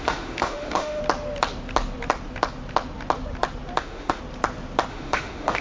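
A person clapping hands in a steady, even rhythm, about three sharp claps a second.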